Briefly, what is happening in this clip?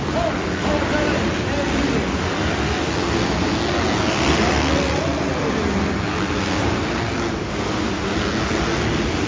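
Several dirt bike engines racing around an indoor arenacross track, heard from the stands as a steady, echoing wash of engine noise with the pitch rising and falling as riders go on and off the throttle.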